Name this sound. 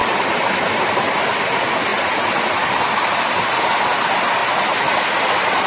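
firecrackers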